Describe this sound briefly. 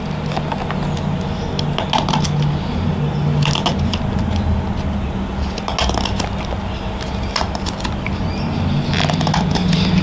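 Steel hook knife slicing shavings out of the bowl of a spalted birch spoon.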